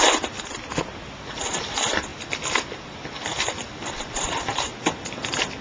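Foil-wrapped trading-card packs rustling and clicking as they are pulled from a hobby box and set down in a stack: a scatter of short, irregular crinkles and taps over a steady hiss.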